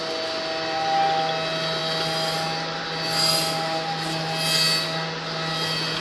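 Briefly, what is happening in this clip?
Five-axis CNC machining center milling a blue block: a steady hum with several whining tones from the spindle and drives.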